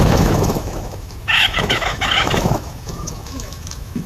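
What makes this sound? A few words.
Steller's jay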